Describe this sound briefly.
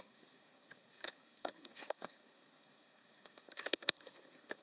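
Small clicks and taps of hands and a small tool against a Nintendo Switch Lite's circuit board and plastic housing during reassembly.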